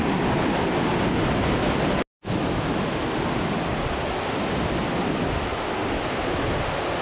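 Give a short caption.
Waterfall rushing.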